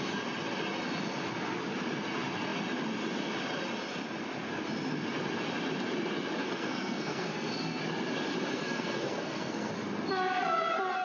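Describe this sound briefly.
A České dráhy Eurocity train pulling out of the station, its coaches rolling past with steady wheel rumble and clatter.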